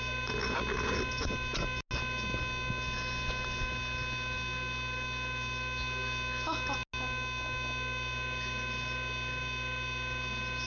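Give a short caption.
Steady electrical hum with several steady high-pitched tones, picked up by a webcam's microphone.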